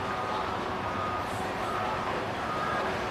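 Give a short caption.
Freight train of covered grain hopper cars rolling past, a steady rumble of wheels on rail mixed with city road traffic.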